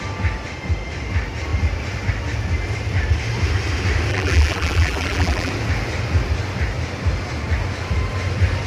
Lunapark Holesovice
Lunapark - in the former Park of Culture and Leisure in Holešovice exhibition area. Roller Caster during Sunday afternoon. Couple of fair attractions, around only few visitors. Vietnamese family resting on bench in front of the construction to observe the show.